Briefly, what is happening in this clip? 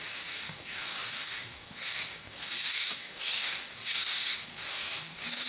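Manual air pump pushing air through a hose into an inflatable kayak seat, a hiss with each stroke.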